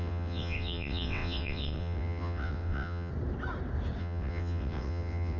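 Bird calls over a steady low rumble: a quick run of five high, falling notes about half a second in, then a few shorter, lower notes.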